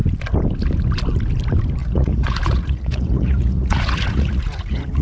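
Wind buffeting the microphone, with irregular splashing as a hooked fish thrashes at the water's surface, the heaviest burst of splashing about four seconds in.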